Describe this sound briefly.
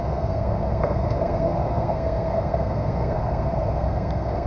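A steady low rumble of outdoor noise on the camera microphone.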